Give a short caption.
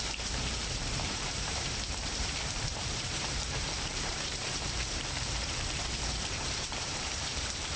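Steady rain falling on leaves, grass and pavement during a rainstorm.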